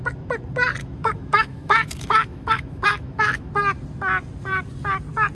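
Duck quacking over and over in a fast, even series, about three to four quacks a second, slowing slightly near the end.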